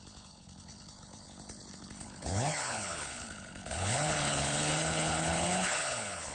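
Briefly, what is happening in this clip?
Two-stroke chainsaw engine coming off full throttle into a steady idle.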